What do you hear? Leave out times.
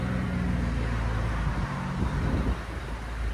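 Straight-piped 1996 Ford Bronco 5.0L V8 idling with a steady low rumble.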